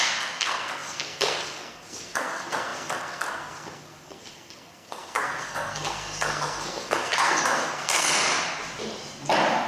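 Table tennis ball clicking back and forth off paddles and table in a doubles rally, with a few louder bursts of noise near the start, near the end and just before it.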